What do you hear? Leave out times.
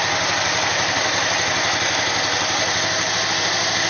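Small single-cylinder engine driving a portable cable winch, running steadily at an even speed.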